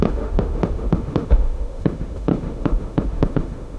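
A run of about a dozen sharp bangs, unevenly spaced at roughly three a second. They come from the small report charges (bunpō) attached to a rising 10-gō firework shell, going off one after another as it climbs.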